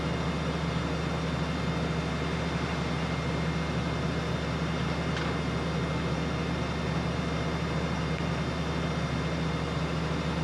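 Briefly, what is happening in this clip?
Heavy-equipment diesel engine running close by at a steady, unchanging speed, a low hum with no revving.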